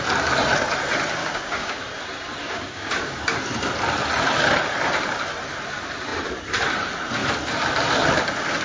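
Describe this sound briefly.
Tamiya Mini 4WD K4 Gambo running laps on a plastic three-lane track: its small electric motor and gears whirring and the car rattling along the track walls.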